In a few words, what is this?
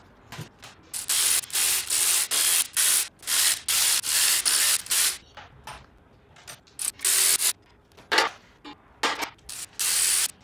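ratchet wrench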